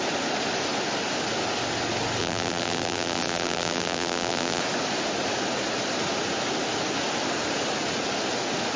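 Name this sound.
waterfall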